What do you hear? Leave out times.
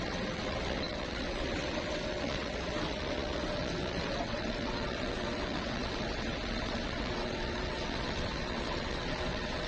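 Truck-mounted concrete pump and concrete mixer truck running together: a loud, steady noise of diesel engines and hydraulics with a constant hum, while fresh concrete is fed from the mixer's chute into the pump's hopper.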